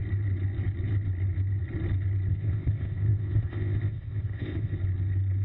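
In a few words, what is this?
wind noise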